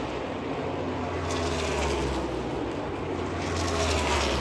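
NASCAR stock car V8 engines running on the oval, heard from the grandstand, with a falling pitch as a car passes about two to four seconds in.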